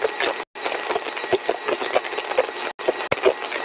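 Single-stage axial compressor test rig running at full design speed: a steady noisy rush with irregular crackling clicks, broken twice by brief silent dropouts.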